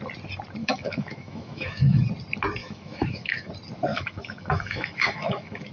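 Wooden spatula stirring a thick curry in a non-stick pan: irregular wet squelches and light knocks, with one low thump about one and a half seconds in.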